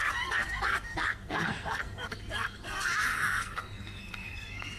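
A man panting in quick, ragged gasps with his mouth burning from an extremely hot chili chip, then a short wavering whimper and quieter breathing.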